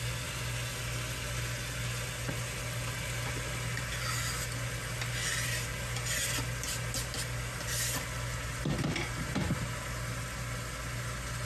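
Ground turkey with chopped onion and green pepper sizzling steadily in olive oil in a pot on high heat while being stirred, with small clicks of the utensil and a few sharp knocks against the pot about eight and a half to nine and a half seconds in.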